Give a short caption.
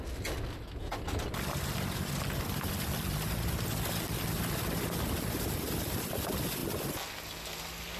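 Nissan NV200 van's engine running and its tyres on a rough track, heard from inside the cab.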